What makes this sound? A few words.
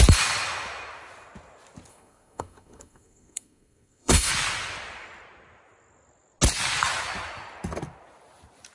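gunshot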